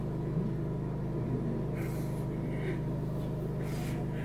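A steady low hum that holds the same pitch throughout, with a few short breathy hisses about two and four seconds in.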